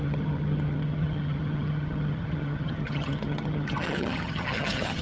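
A flathead splashing as it is scooped into a landing net at the side of a kayak, a short burst of splashing about four seconds in, over steady water and wind noise.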